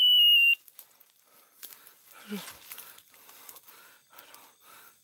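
A loud, shrill, high-pitched tone holds steady for just under a second and cuts off suddenly. Then footsteps crunch through dry leaf litter at a walking pace, about two a second.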